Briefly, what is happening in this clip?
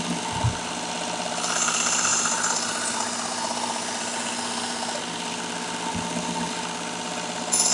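Work Sharp Ken Onion Edition knife sharpener with its Blade Grinding Attachment running steadily at raised speed on a medium-grit belt. A steel chef knife blade is drawn across the belt in three passes, each adding a grinding hiss.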